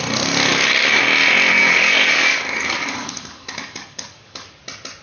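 A person making a long, harsh, buzzing noise with the voice right at the microphone. It swells and then fades out after about three seconds, followed by a string of faint crackles.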